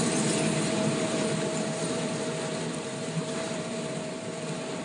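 Veal stock ladled into a hot skillet of flaming brandy and mushroom pan sauce, sizzling and hissing loudest at first and then easing off as the flames die down. A steady hum runs underneath.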